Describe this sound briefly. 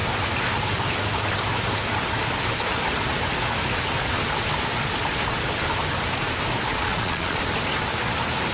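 Steady rain falling during a thunderstorm, a constant hiss with scattered sharp ticks of individual drops hitting nearby surfaces.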